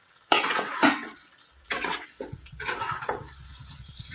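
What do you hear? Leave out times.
Chicken pieces added to hot masala in a non-stick kadai and stirred with a spatula: repeated sharp knocks of the spatula against the pan.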